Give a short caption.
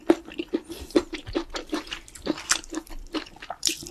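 Close-miked eating of spicy beef brisket soup (chadol yukgaejang): wet chewing and lip smacks throughout.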